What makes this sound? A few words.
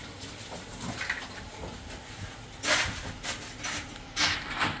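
blender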